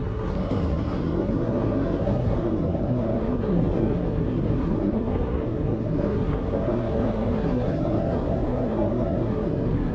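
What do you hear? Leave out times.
Wind rushing over a chest-mounted action camera's microphone as it swings through the air on a booster (propeller) thrill ride, with a steady whine running underneath.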